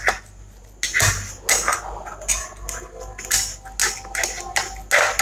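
Steel spoon pressing and scraping chicken nugget mixture down into a metal mould on a ceramic plate: a series of short, irregular scrapes and clicks.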